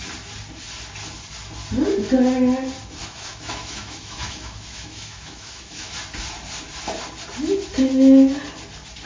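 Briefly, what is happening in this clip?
Rubber-gloved hands scrubbing shampoo lather into a wet Saluki's coat: a steady rubbing.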